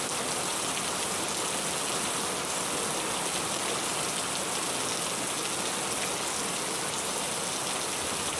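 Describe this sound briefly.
Steady rain falling on a car's roof and windshield, heard from inside the car.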